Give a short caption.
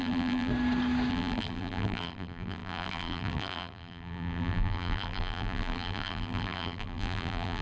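Peterbilt 320 recycling truck with a G&H split-body rear loader running with a steady hum, over scattered knocks and clatter of recyclables being dumped into the hopper.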